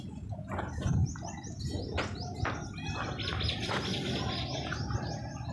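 Small birds chirping faintly, with a quick run of high twittering notes about halfway through; a brief low thump about a second in.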